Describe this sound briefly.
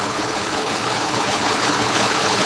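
NEMA 17 stepper motor driving a train of meshing 3D-printed gears on skateboard bearings, a steady mechanical running whir that grows gradually louder as the speed is turned up, toward about 700 RPM.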